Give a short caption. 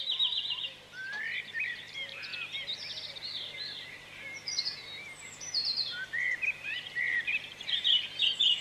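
A dense chorus of many songbirds singing and calling at once, a tangle of chirps, trills and whistles.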